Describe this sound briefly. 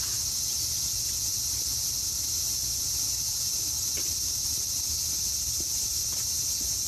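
Japanese cicadas (semi) in a steady, high-pitched chorus that drones on without a break, with a low rumble underneath.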